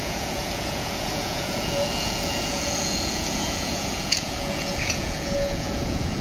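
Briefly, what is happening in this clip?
A 1963 La Brugeoise-built PCC tram passing close by at low speed: a steady rumble of wheels on rail.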